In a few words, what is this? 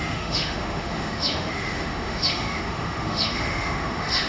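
bird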